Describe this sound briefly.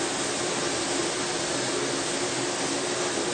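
Spray guns of an automatic spray-painting rig hissing steadily as they atomise paint onto plastic parts, over a faint low hum.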